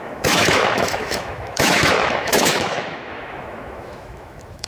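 Three rifle shots from an AR-15-style rifle, each a sharp report that rings out and fades over most of a second; the second and third come less than a second apart. They are a group fired at the paper target to check the scope's zero.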